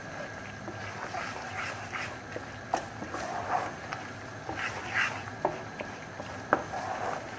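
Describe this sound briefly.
A wooden spatula scrapes and knocks irregularly against a nonstick frying pan while flour is stirred and toasted in melted margarine and oil for flour halva.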